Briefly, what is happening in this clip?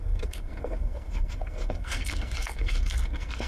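Chewing and mouth sounds from eating a crumbly dessert, a run of small wet clicks and crackles, with a utensil scraping and tapping in a paper dessert box.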